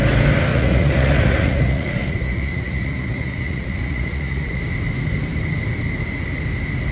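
Steady night insect chorus, a continuous high trilling, over a low rumble that dies down about one and a half seconds in.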